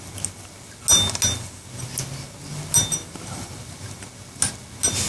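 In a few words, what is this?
clutch shoes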